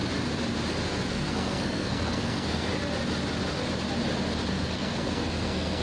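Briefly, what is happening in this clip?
Magnetic destoner and the grain-cleaning machinery around it running: a steady, even machine drone with a low electric-motor hum.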